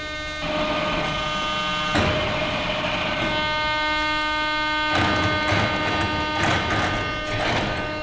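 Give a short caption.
Servos in a giant RC C-17 model's wings and tail buzzing and whining as the control surfaces are worked from the transmitter.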